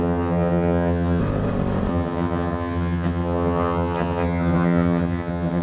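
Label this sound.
motorcycle engine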